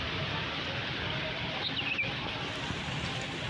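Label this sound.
outdoor ambience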